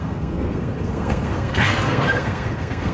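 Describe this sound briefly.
Freight train of tank cars rolling past: a steady rumble of steel wheels on rail with a few sharp clanks.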